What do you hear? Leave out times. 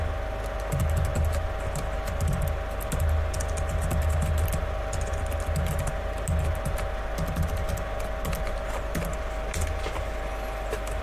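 Typing on a computer keyboard: uneven bursts of key clicks with soft thumps, over a steady background hum.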